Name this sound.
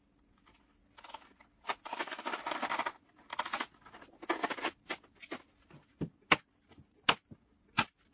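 plastic tarp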